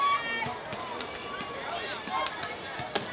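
High-pitched girls' voices calling out and cheering, with several sharp knocks scattered through, the loudest a little before the end.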